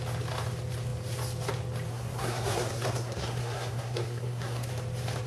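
Soft rustling and small handling noises of an apron's waist ties being wrapped around and tied off, over a steady low hum.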